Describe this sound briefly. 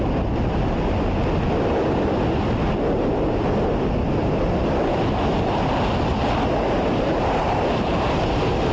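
Wind buffeting a camera microphone during the descent under an open parachute canopy: a loud, steady rushing noise.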